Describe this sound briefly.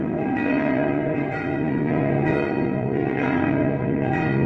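Bronze church bells of St. Laurentius in Tittmoning, cast by Czudnochowsky of Erding, swinging and ringing together in a steady peal. Their strikes overlap irregularly over a continuous hum of ringing tones.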